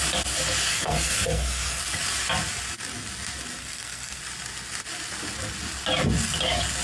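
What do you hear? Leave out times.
Diced sausage, onion and vegetables sizzling in a wok, stirred and tossed with a metal spatula that scrapes and clicks against the pan.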